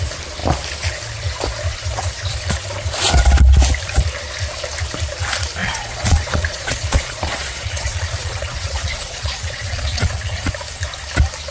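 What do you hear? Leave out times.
Water trickling and pouring, with scattered sharp knocks and clicks.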